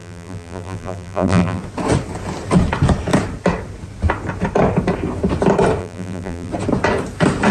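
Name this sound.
knocks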